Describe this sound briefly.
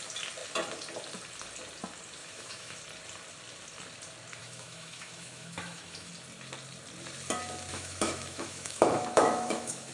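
Chopped onion sizzling in hot coconut oil in a metal kadai.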